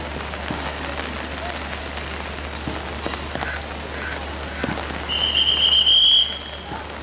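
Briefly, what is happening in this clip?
Steady rain falling.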